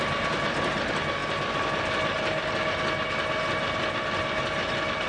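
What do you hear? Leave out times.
Kolomna 5D49 V16 diesel engine of a BR232 'Ludmilla' locomotive running, heard close up in the engine room: a loud, steady mechanical din with a steady whine over it.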